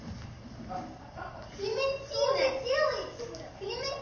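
A child's voice speaking loudly and high-pitched, with sweeping rises and falls in pitch, coming in about two seconds in.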